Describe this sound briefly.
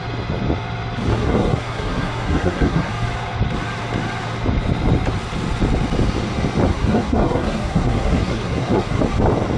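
Wind buffeting the microphone in irregular gusts over the steady hum of a homemade electric boat's motor running on DC battery power while under way.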